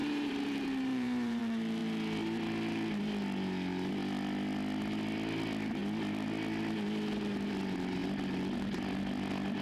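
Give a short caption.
Suzuki SV650's 90-degree V-twin engine at racing revs, heard from on the bike, its pitch climbing through the gears with sudden drops at upshifts and wavering dips as it is shifted down into corners. Wind noise runs underneath.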